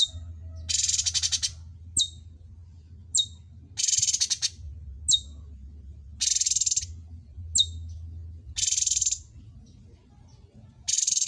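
Caged cucak cungkok singing: short, sharp, high notes that drop in pitch alternate with about five harsh, fast-rattling phrases of under a second each, repeated every second or two.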